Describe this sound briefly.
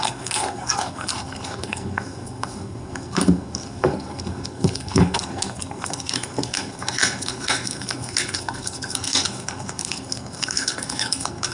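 German Shepherd dog chewing boar meat and lamb tail.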